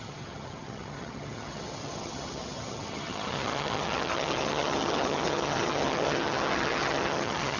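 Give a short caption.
Ocean surf breaking on a beach.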